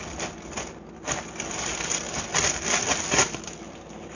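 Clear plastic oven cooking bag crinkling and rustling as it is handled, in irregular crackles.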